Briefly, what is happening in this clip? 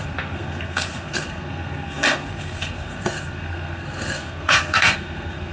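Handling of a rice cooker's inner cooking pot.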